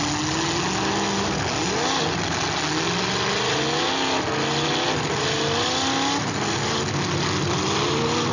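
Demolition-derby cars' V8 engines revving hard again and again, each rev rising in pitch, over a steady din of engine noise.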